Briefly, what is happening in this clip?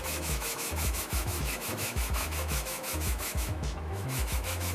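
Hand sanding.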